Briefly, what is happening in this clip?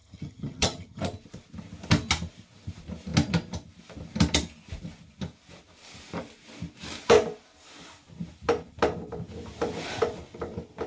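Metal clicks, knocks and scrapes of a wrench working a compression shutoff valve loose on a water pipe stub, with the valve clanking as it comes off.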